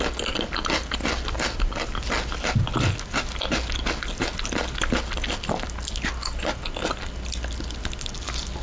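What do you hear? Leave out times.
Close-miked eating sounds: chewing mouthfuls of cream pasta with onion and green chilli, a run of small clicks with a few louder mouth sounds now and then.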